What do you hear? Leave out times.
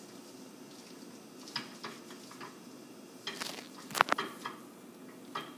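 Plastic zip-top bag crinkling and being handled.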